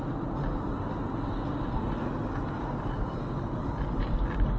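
Steady road and engine noise inside a moving car's cabin, picked up by a dashcam at highway speed, with a few faint clicks about four seconds in.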